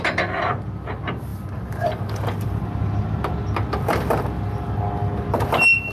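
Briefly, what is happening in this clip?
Flatbed trailer strap winches being cranked tight with a steel winch bar.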